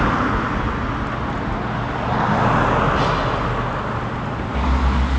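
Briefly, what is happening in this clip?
Car traffic on a city street, passing cars swelling and fading.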